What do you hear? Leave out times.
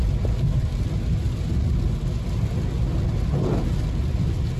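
Car driving on a wet freeway in heavy rain, heard from inside the cabin: a steady, loud low rumble of road and tyre noise with rain on the windshield.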